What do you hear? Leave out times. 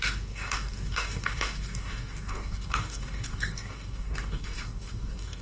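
Shiba Inus eating raw salmon: wet smacking, licking and chewing.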